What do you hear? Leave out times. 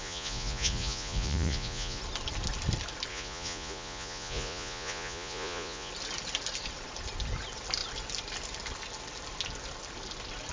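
Outdoor bush ambience: scattered short bird chirps over a steady hiss.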